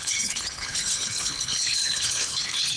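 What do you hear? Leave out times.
A glass terrarium smashing on an asphalt road: the tail of the crash.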